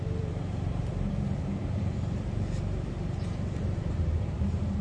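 Steady low hum of an idling engine, running evenly without change.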